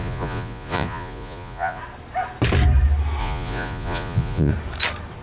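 Sheet-metal knocks and clanks as the air handler's access panel is handled and taken off, with one loud thud about two and a half seconds in that rumbles low for a moment before fading.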